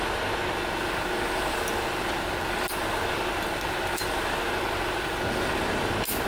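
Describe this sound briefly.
Small camp stove being lit: a few sharp ignition clicks, the loudest a quick double click shortly before the burner catches, over a steady low hiss.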